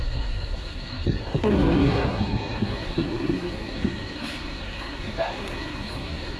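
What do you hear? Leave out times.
A 5-inch aerial firework shell.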